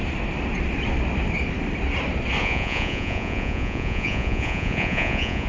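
A train rolling along the rails: a steady low rumble with a high wheel squeal that flickers on and off.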